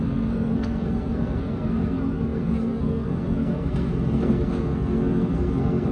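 A steady mechanical hum, even in level and pitch, with a few faint clicks.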